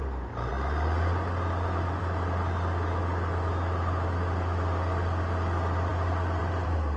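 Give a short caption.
The engine of a JLG 400S telescopic boom lift runs steadily while the boom is operated and raised.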